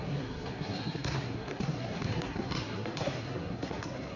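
Volleyballs being struck and bouncing: several sharp slaps at uneven intervals over the steady din of a large, echoing hall.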